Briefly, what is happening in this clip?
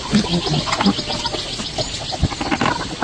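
Farm animals calling in short scattered bursts.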